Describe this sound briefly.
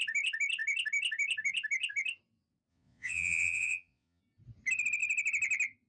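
Yellow-vented bulbul (trucukan) singing in loud bursts.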